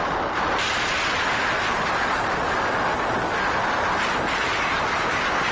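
Concert crowd of fans screaming continuously, so loud that it distorts the phone's microphone into a harsh, steady wall of noise.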